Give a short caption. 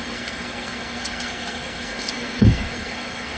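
Bench handling sounds.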